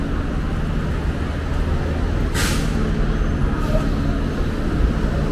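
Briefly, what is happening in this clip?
Street traffic with heavy vehicles.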